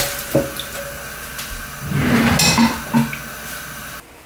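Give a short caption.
Kitchen tap water running into a glass bowl of chestnuts in a metal sink as they are rinsed and rubbed by hand: first in several short bursts.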